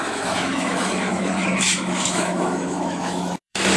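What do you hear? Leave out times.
Areca nut husking machine running steadily: a constant low hum under a rough, noisy churn as dried nuts are stripped of their husk.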